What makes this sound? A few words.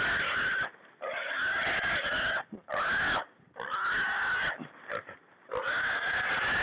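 hog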